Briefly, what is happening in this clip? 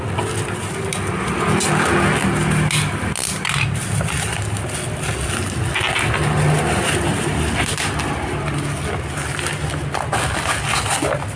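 Thin plastic parcel wrapping crinkling and tearing as it is cut and pulled off a cardboard box, in many short, irregular crackles and sharp rustles.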